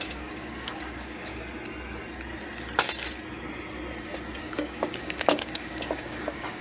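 Cooked lobster shell being cracked and pulled apart by hand: sharp clicks and snaps, with one loud crack about three seconds in and a run of clicks a couple of seconds later.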